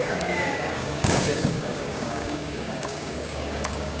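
Grapplers' bodies hitting a foam wrestling mat in a takedown: one loud thud about a second in, then a smaller one.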